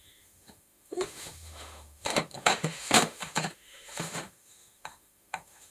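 A doll's cardboard and plastic packaging being handled and pulled apart to free the doll. It makes a quick run of clicks, knocks and rustles from about a second in, densest near the middle.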